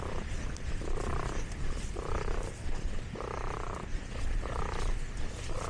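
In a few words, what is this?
cat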